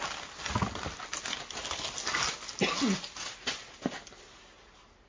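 Plastic shipping mailer rustling and crinkling as a boxed doll outfit is pulled out of it and set down, dying away near the end.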